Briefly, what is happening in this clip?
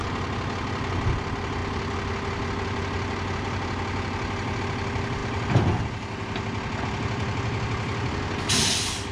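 Peterbilt roll-off truck's Cummins diesel engine running steadily while the hydraulic hoist lowers a dumpster off the back onto the ground.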